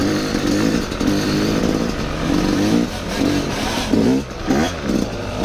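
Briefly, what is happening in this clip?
Yamaha dirt bike engine running under way, its pitch rising and falling over and over as the throttle is opened and closed.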